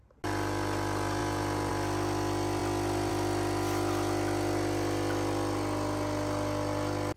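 Capsule coffee machine's pump buzzing steadily as it brews into the cup. It starts abruptly about half a second in and cuts off near the end.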